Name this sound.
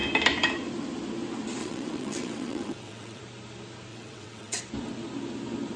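hammer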